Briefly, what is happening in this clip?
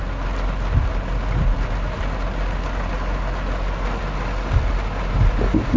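Heavy rain drumming on a car's roof and windscreen, heard from inside the cabin, over the low steady rumble of the car driving slowly through floodwater, with scattered dull knocks.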